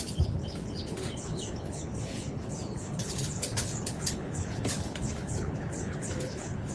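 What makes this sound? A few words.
metal rack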